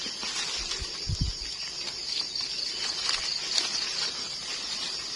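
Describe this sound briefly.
Steady high-pitched drone of insects.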